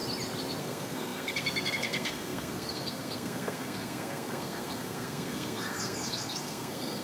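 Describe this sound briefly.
Several wild birds singing and calling over a steady low background, with scattered chirps and whistles.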